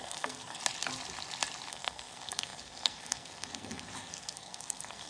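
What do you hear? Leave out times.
Onion, garlic and ginger sizzling in oil in an enamelled saucepan over a gas flame: a steady frying hiss with scattered crackles and a few louder pops.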